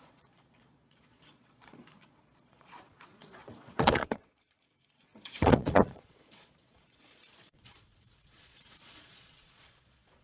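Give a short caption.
Taped-on pizza rolls being pulled and peeled off a wooden dorm-room door: scattered rustling, taps and small thuds.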